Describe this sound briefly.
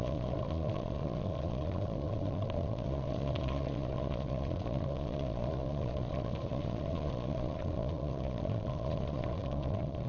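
Steady rumbling noise of a moving bicycle: wind buffeting the microphone over the rolling of the tyres on the path, with a few faint ticks.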